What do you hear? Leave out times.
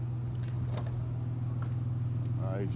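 Car engine idling steadily, a low even hum, with a few light clicks over it.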